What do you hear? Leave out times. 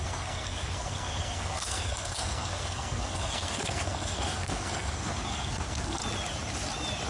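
Outdoor ambience.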